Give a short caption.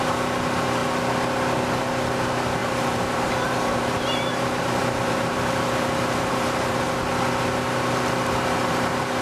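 Motorboat engine running steadily at cruising speed, with the rush of the churning wake water over it.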